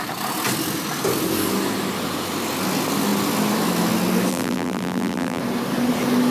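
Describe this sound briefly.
Automated side-loader garbage truck working.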